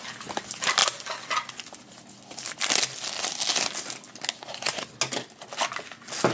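Clear plastic wrapping being peeled and crinkled off a small plastic toy box: a run of irregular crackles and rustles, with the box handled in the hands.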